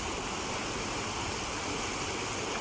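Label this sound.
river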